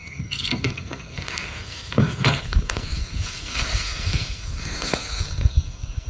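Rustling and scattered knocks and clicks in tall grass, starting about half a second in and growing busier toward the middle, as the released monkey leaves its plastic pet carrier and is followed through the vegetation.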